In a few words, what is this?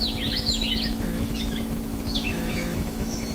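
birds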